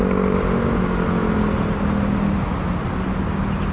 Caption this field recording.
Traffic sound, The train runs through, Next to the tracks, in the railroad crossing, Bird sound, Zoom H2n MS+XY +Spatial audio